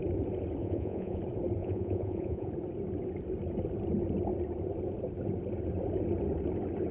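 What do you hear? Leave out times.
Underwater sound picked up by a camera in a waterproof housing: a steady muffled rumble with bubbling from divers' air.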